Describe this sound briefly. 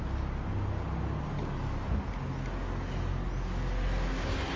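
Street traffic: a car passing close by.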